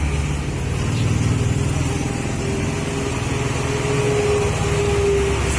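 Steady low rumble of a motor vehicle's engine running, with a faint steady hum added for a few seconds in the second half.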